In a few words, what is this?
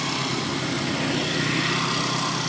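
vehicle engine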